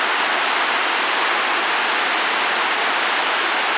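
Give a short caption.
Steady rush of water from a small stream cascading over rock slabs.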